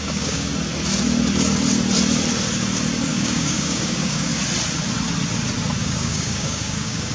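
Low, steady outdoor rumble that swells between about one and two and a half seconds in, then eases off a little.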